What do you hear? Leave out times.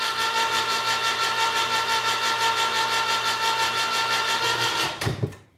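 Electric can opener cutting the lid off a small can.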